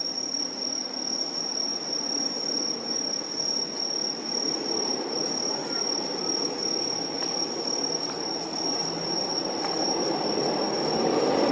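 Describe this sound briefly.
Night insects, crickets, trilling steadily in one continuous high-pitched tone.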